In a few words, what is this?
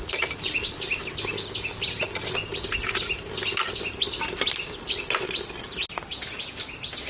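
aluminium foil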